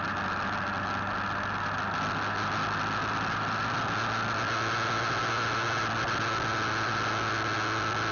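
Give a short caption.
Motor scooter engine running steadily at cruising speed, heard from on board with wind and road noise.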